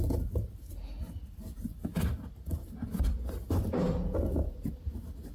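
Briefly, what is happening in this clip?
Twisted rope being handled and tied into knots: irregular rustling and scraping as the rope is pulled through loops and cinched, with scattered light clicks and knocks.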